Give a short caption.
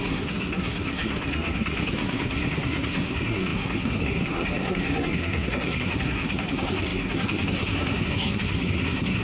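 Busy market-street traffic: motorcycle and auto-rickshaw engines running and idling close by, with people's voices over them.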